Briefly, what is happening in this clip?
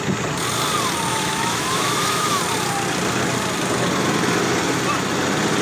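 Off-road challenge vehicle's engine running under load as it works through deep mud.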